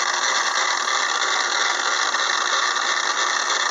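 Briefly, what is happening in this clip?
Craftsman 6-inch metal lathe running with a 3/8-inch end mill in the spindle facing a steel workpiece held in the milling attachment vise, the cross slide moved by a power feed motor. A steady, unchanging machining noise.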